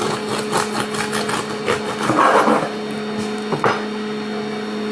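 Bread knife sawing back and forth through the crust and crumb of a seeded wholegrain loaf on a wooden chopping board, a scratchy rasping for about three seconds, followed by a single sharp knock near the end. A steady electrical hum runs underneath.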